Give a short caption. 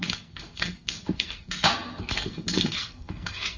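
Dogs playing with a red rubber treat toy on a tile floor.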